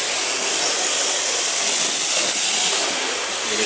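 Steady hiss of a pair of electric radio-controlled drift cars sliding sideways in tandem across a smooth floor track, their hard tyres scrubbing the surface and small motors running.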